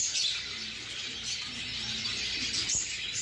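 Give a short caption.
A roomful of caged lovebirds chattering all at once: a constant overlapping stream of short, high-pitched chirps and squeaks.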